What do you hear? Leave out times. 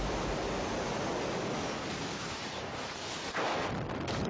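Loud rushing wind of a BASE jumper's freefall along a cliff face.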